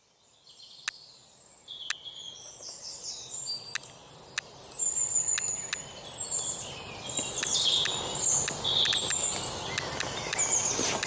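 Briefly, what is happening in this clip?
Outdoor birdsong ambience, with several birds chirping and trilling over a soft background hiss.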